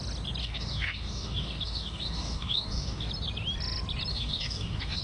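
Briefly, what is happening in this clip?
Dense chorus of high, quick chirping from birds and insects.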